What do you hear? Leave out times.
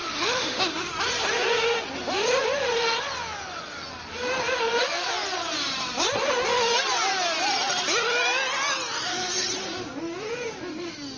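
Losi 8ight 1/8-scale nitro RC buggy's small two-stroke glow engine, high-pitched, revving up and down again and again as it is driven hard on a dirt track, the pitch rising on the throttle and falling off into corners and over jumps.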